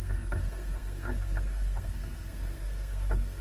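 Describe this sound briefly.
Water lapping against a kayak hull as a steady low rumble, with scattered light clicks and knocks.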